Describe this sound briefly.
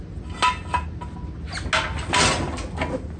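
Metal clanking and scraping as a Walker mower is pried up onto a jack stand: several sharp, ringing clanks.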